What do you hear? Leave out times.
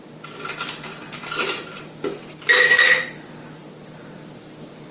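A drink being poured from a small pitcher into a beer bong's plastic funnel, with faint trickling and splashing.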